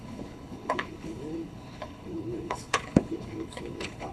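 Scattered small clicks and taps of a toy figure being handled and pushed onto the metal pegs of its display stand, a few sharp ones close together past the middle.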